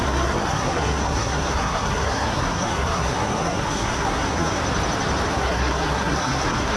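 An insect trilling steadily in a fast, even, high-pitched pulse, over a constant low rumbling noise.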